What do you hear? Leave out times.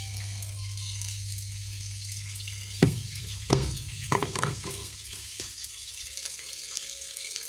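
Pieces of dried pangasius fish sizzling as they fry in oil in a small pan, a steady hiss that grows louder.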